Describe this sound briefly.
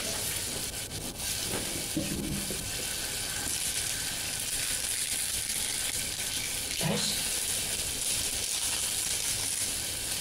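Pot of instant noodles and greens cooking on a gas stove.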